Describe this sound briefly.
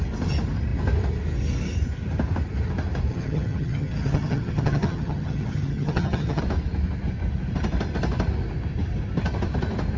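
Norfolk Southern freight train rolling past: a steady low rumble of railcars with wheels clicking over the rail joints, and a few short high squeaks from the wheels.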